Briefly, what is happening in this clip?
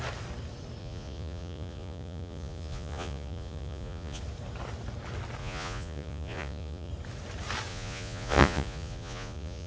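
Pop-up tent being set up: fabric rustling and footsteps.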